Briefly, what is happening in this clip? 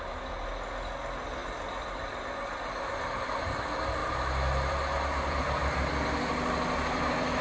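JR Hokkaido KiHa 40 diesel railcars pulling out of the station.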